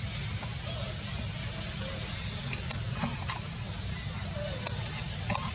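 Outdoor ambience: a steady high insect drone over a low rumble, with a few sharp clicks and faint short calls that rise and fall in pitch.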